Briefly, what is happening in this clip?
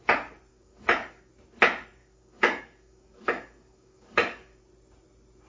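Knife chopping through Mexican squash (calabacita) onto a cutting board.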